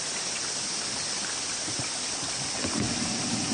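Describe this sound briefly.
Outdoor pond-side ambience: a steady high insect drone.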